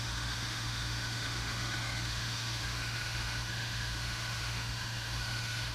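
Power drill running steadily as it bores a hole through the side of a Power-Pole shallow-water anchor: an even whine that stops near the end.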